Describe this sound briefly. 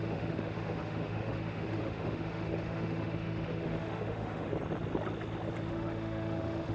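Small outboard motor running steadily at cruising speed, with water rushing along the hull of the open boat.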